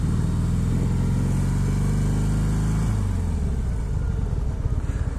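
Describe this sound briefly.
2015 Harley-Davidson Breakout's 1690 cc (103 cubic inch) air-cooled V-twin pulling the bike away under throttle.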